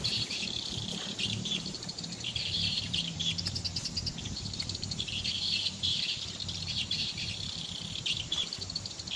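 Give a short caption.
Birds chirping again and again over a steady high insect buzz, with a faint low hum underneath.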